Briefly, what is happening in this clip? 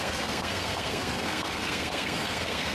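Small creek running over rocks: a steady rush of water with many small sharp splashes and drips on top.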